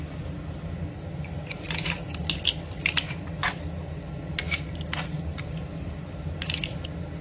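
Metal tongs clicking and scraping against a non-stick frying pan and mussel shells while tossing fettuccine in cream sauce. The clicks are scattered and irregular, over a low steady hum.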